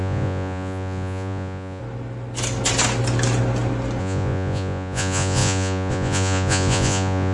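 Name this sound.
aluminium foil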